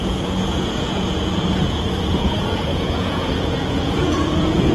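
SMRT R151 metro train's SiC-VVVF traction drive (Alstom MITrac TC 1500) pulling away from the platform. A low steady hum gives way, near the end, to a slowly rising motor whine as the train gathers speed, over the rumble of the moving cars.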